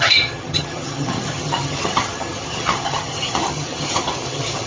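Wooden spatula stirring and folding thick rice-flour and milk dough with ghee in a nonstick pan: soft, irregular scraping strokes. A sharp knock about a third of a second in is the loudest sound.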